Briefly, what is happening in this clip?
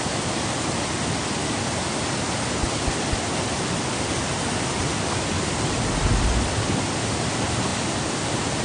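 Steady rush of a rain-swollen river pouring in white rapids over the edge of a low concrete causeway bridge.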